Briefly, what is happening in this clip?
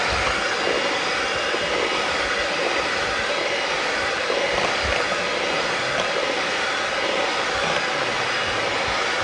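Electric hand mixer running at a steady speed, its beaters working butter, eggs and the dry flour-cocoa mix into muffin batter.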